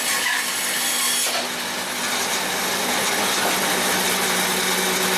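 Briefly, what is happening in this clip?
Bandsaw cutting through a fresh ash log, slicing a slab off its back, with the dust extractor running. The cut goes on steadily.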